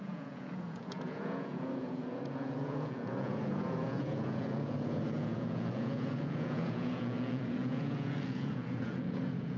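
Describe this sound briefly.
Several Fiat race-car engines running hard together as a pack races on dirt, a dense, steady mix of engine notes.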